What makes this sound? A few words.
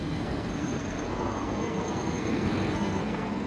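locomotive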